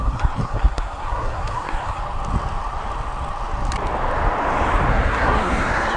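Wind rushing over the microphone of a handlebar camera on a moving bicycle, with steady road rumble and a few faint clicks. About three and a half seconds in it changes to a broader, hissier rush of road and passing car traffic.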